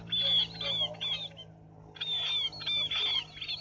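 Munias (chim ri) calling: a series of high, falling notes repeated in quick bursts, with a short pause about halfway through.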